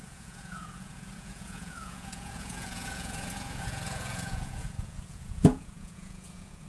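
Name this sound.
vehicle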